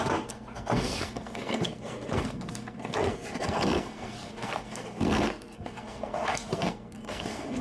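Cardboard toy box and its insert being handled: irregular rustling, scraping and light knocks as the thin plastic retaining rods are worked out of the cardboard.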